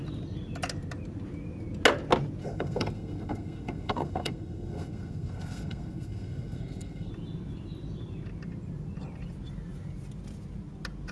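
Metal hand tools clinking and knocking as they are handled and set down on the plastic cowl panel of a car engine bay: a few scattered sharp knocks, the loudest about two seconds in, over a steady low background hum.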